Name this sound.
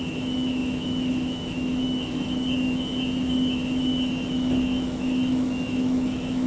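light rail train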